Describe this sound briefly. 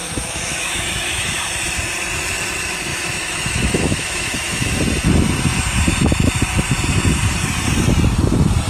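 Yuneec Typhoon H 480 hexacopter's six electric motors and propellers humming steadily in flight.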